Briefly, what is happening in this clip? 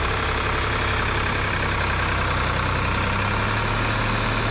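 1970 Ford 3000's 2.9-litre three-cylinder diesel engine running steadily, a low drone at an even speed.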